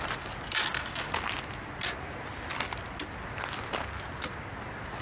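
A series of short, sharp clicks, about one every second and a quarter, over a faint steady outdoor background.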